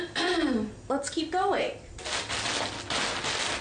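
A woman's wordless voice: a few short vocal sounds that slide in pitch over the first two seconds, then a breathy hiss lasting about a second and a half.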